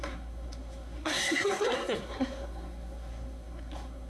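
A woman's short burst of laughter, about a second long, starting about a second in, over a steady low room hum.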